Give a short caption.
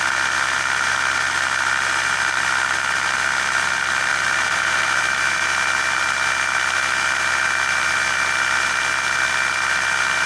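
Quad City Challenger II ultralight's pusher engine running steadily in flight, with steady wind rush over the wing-mounted microphone.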